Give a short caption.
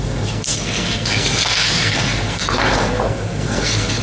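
Paper sheets rustling as a page is turned over.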